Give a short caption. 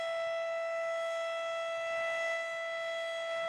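Federal Signal Thunderbeam RSH-10 outdoor warning siren sounding its steady single-tone test alert.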